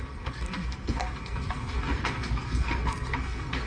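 A few faint, irregularly spaced clicks and small handling sounds over a low steady hum: objects being handled in the hands.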